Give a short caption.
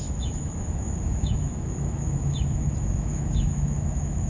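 Insects singing outdoors: a steady high-pitched trill throughout.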